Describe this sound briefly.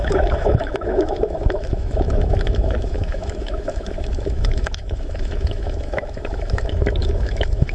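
Seawater churning and sloshing, heard through a camera held underwater: a steady, muffled rushing with occasional small knocks.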